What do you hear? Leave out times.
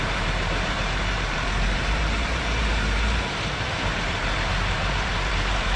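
Diesel engine of a New Holland tractor running hard while its high-lift cane cart is raised and tipped to dump sugarcane into a truck box.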